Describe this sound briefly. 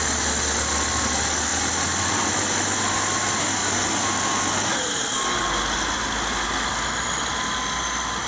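Caterpillar bulldozer diesel engines running hard under load while a stuck D6H is towed free on a cable, with a reversing alarm beeping steadily.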